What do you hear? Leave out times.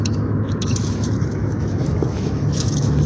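Steady outdoor background noise with faint scattered calls.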